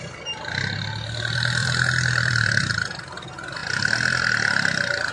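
XCMG hydraulic excavator's diesel engine running under load with a high hydraulic whine, swelling twice for a few seconds each as the bucket digs and lifts a load of mud.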